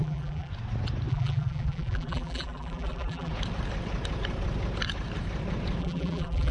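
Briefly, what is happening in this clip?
Deutz D 4506 tractor's air-cooled three-cylinder diesel idling steadily while a tine harrow is hitched to its three-point linkage.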